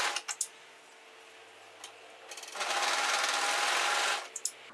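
Brother 1034D overlocker serging the raw end of a fabric strap in two short runs. The first run stops about half a second in, and a second run of about a second and a half starts about two and a half seconds in. A few light clicks follow each run.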